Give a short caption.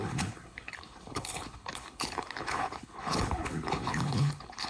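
Paper microwave-popcorn bag rustling and crinkling as a hand reaches in, with close-up chewing and crunching of popcorn.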